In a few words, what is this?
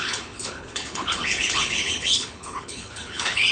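parrot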